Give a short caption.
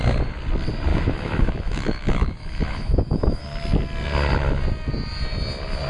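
Radio-controlled aerobatic helicopter flying, its motor and rotor blades whining, with the pitch gliding up and down as it throws the manoeuvres, over a rough, gusty rumble.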